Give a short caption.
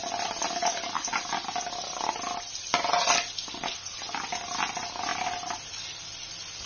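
Boondi batter frying in hot oil in a metal kadai.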